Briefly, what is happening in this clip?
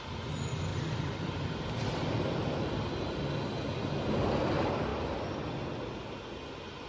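Double-layer roll forming machine running, feeding thin steel sheet through its lower roller stands to form corrugated roofing sheet.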